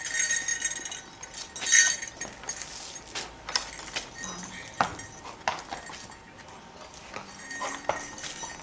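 Metal fittings of a horse's harness and bridle clinking and jingling as they are handled and buckled on, with scattered small knocks.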